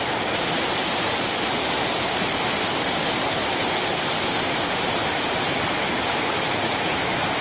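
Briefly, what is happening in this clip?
A cascading mountain waterfall rushing over boulders, a steady, loud, unbroken rush of falling water.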